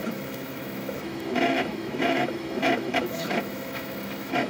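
Stepper motors of a small pen plotter built from DVD/CD drive mechanisms, buzzing and whining as they drive the pen through the strokes of the lettering. Under a steady hum, a string of short, louder stepping bursts comes about every half second to second as the head changes direction.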